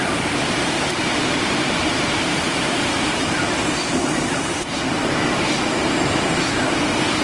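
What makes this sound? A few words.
machinery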